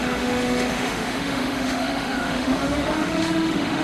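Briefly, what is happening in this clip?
Multirotor camera drone's propellers whining steadily.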